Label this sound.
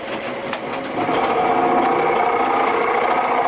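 wood lathe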